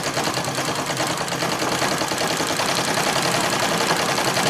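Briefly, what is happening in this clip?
Singer 66 treadle sewing machine stitching steadily at speed, a fast, even clatter of needle and mechanism. It carries a slight rattle, which the quilter takes as the sign that it is due for oiling and for the lint to be cleaned out of the feed dog and bobbin area.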